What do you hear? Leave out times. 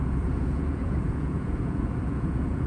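Steady drone of an airliner cabin in cruise flight: engine and airflow noise, even and unchanging.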